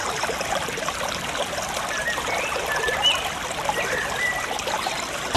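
Steady trickle of running water, with a few faint high chirps around the middle. A louder rush of noise starts suddenly near the end.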